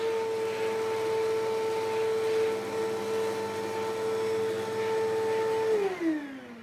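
Bissell CleanView PowerTrak upright vacuum running with a steady whine, then shut off about five and a half seconds in, its pitch falling smoothly as the motor spins down.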